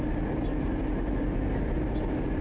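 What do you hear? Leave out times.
TEP70 diesel locomotive's 16-cylinder diesel engine running close by, a loud steady rumble with a constant hum over it.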